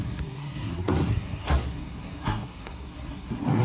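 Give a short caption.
McNeilus rear-loader garbage truck's diesel engine idling and speeding up several times as the hydraulic cart tipper and packer run, with sharp bangs as trash carts are dumped and knocked against the hopper.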